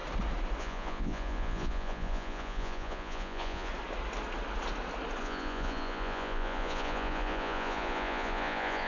"Round Noon bells on Saturday with open market in the time of COVID19" Soundwalk
Chapter XVIX of Ascolto il tuo cuore, città. I listen to your heart, city
Saturday April 18th 2020. San Salvario district Turin, walking to Corso Vittorio Emanuele II and back, thirty nine days after emergency disposition due to the epidemic of COVID19.
Start at 11:55 p.m. end at 12:20p.m. duration of recording 35'30''
Files has been filtered in post editing to limit wind noise.
The entire path is associated with a synchronized GPS track recorded in the (kmz, kml, gpx) files downloadable here: